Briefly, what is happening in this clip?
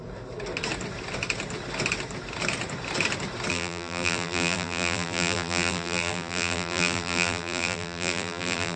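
Outsole stitching machine sewing a boot's new sole to its welt.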